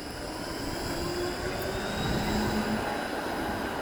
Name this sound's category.
Sound effects > Vehicles